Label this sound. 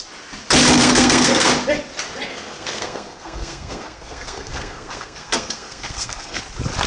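paintball marker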